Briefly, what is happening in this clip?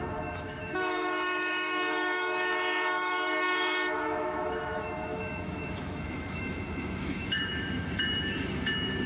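Diesel locomotive horn on CPKC's Holiday Train sounding two blasts for a grade crossing.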